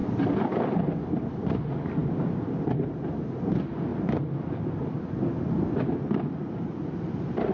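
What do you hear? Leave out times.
Aerial firework shells bursting over the sea in quick succession, many booms and crackles overlapping. A continuous rumble carries between them as the bangs echo off the hills around the bay.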